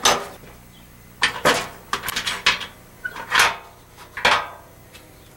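Pliers and small steel nuts clinking against a Coleman propane stove's sheet-metal case and a wooden workbench as the nuts are taken off its bolts. It is a handful of sharp metallic clicks and clatters spread over about four seconds; the loudest come right at the start and again a little before the midpoint.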